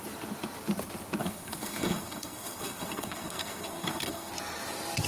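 A Torx 15 screwdriver is backing a screw out of a plastic dashboard trim panel. There are faint scattered clicks and scrapes of the tool, and a sharper click about four seconds in.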